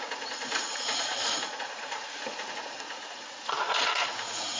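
A faint hiss, then a few quick clinks of a utensil against a stainless steel saucepan about four seconds in, as ground cloves are added to peach juice and cornstarch.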